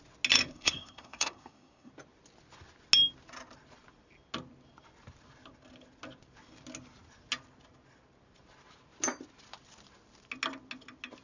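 Steel axle parts, a drive shaft tube, slip yoke and stub axle, clinking and knocking as they are handled and set in place: scattered sharp clicks at irregular intervals, one with a brief ring about three seconds in.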